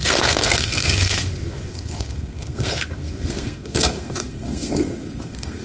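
Footsteps crunching through dry leaf litter: a few separate crunches, the loudest about half a second in and another about four seconds in.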